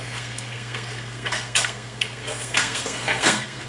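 Scattered light clicks and clinks of chopsticks and spoons on bowls and plates during a meal, over a faint steady low hum.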